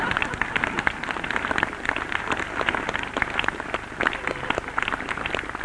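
Studio audience applauding: many hands clapping in a dense, even patter.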